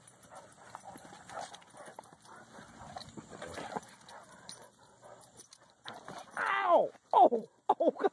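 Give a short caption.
Two Great Dane puppies play-wrestling.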